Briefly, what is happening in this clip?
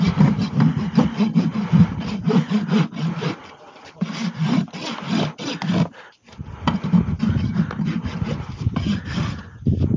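Steel farrier's rasp filing a horse's hoof wall: repeated quick rough strokes, stopping briefly a few times between runs.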